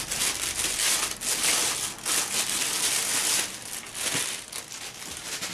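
A clear plastic packaging bag crinkling and rustling as it is handled and opened. It is loud and continuous for about four seconds, then turns into lighter, scattered crinkles.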